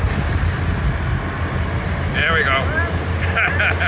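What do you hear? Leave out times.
Motorboat running at speed across open water: a steady low engine rumble mixed with rushing water and wind noise.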